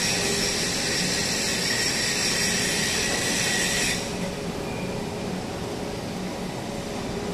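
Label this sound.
machinery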